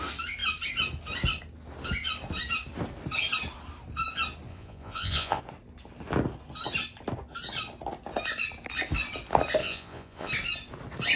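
Yellow Labrador gnawing a hard nylon sword chew toy: its teeth scrape and squeak on the nylon in quick repeated bursts, with a few soft thumps as it shifts about.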